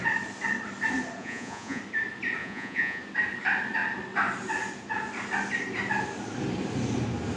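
Chicken calling in a quick run of short, high peeping calls, about three a second, which stop about six seconds in; a low rustle follows near the end.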